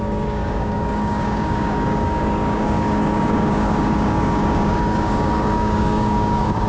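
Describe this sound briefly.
Chrysler 100 hp two-stroke outboard running steadily at planing speed, holding an even pitch, over a rush of wind and water.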